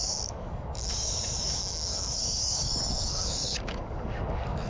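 A fishing reel buzzing at a high pitch in two runs: it stops briefly about half a second in, then runs on for about three seconds and cuts off. A low rumble lies underneath.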